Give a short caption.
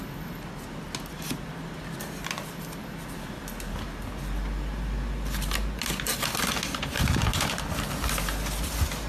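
Paper bakery bags crinkling and flaky pastries and baguette slices being set down on a wooden board.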